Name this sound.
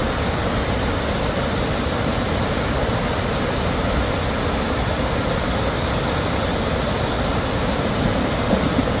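floodwater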